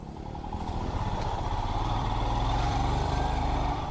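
Motorcycle engine running while riding, growing louder over the first couple of seconds and then holding steady.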